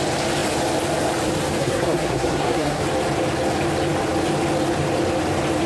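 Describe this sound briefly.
Steady roar of a kitchen gas wok burner with a constant hum, and hot oil sizzling as battered fish pieces deep-fry in a wok and are lifted out with a wire strainer.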